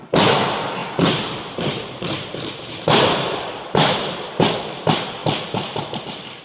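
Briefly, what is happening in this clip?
Barbell loaded with bumper plates dropped onto rubber gym flooring.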